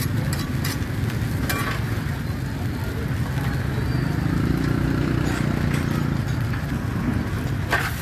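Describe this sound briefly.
Food sizzling in a hot pan over a steady low rumble.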